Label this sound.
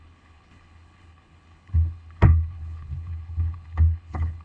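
kayak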